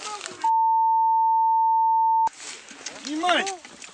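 A censor bleep: a single steady high beep lasting nearly two seconds, laid over a swear word so that everything else drops out beneath it; a man's voice is heard just before and after it.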